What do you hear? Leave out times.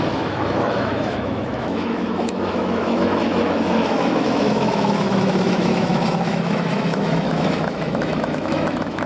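A Gloster Gladiator biplane's Bristol Mercury nine-cylinder radial engine running in flight.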